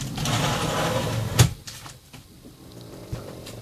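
Scratchy rustling handling noise for about a second and a half, ending in one sharp click, then only a few faint ticks.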